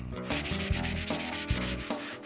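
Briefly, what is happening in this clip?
320-grit sandpaper, folded to fit the contours, rubbed in quick back-and-forth strokes over dried spackle on polystyrene cornice molding, smoothing the joints.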